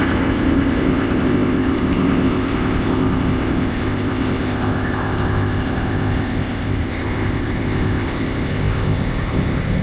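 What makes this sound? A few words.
dirt bike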